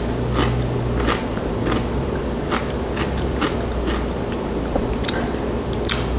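A person chewing a mouthful of crunchy kosher dill pickle spear: steady crisp crunches about one and a half times a second, with two sharper crunches near the end.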